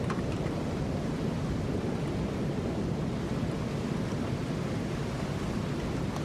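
Thunderstorm noise: a steady low rushing of rain and wind.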